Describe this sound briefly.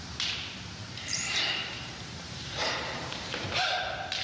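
Scattered thuds and knocks of bare feet and bodies striking a wooden floor, irregularly spaced, over a steady low hum.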